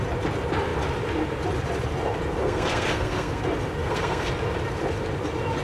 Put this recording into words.
Sound from construction site, Rode NT4+Zoom H4n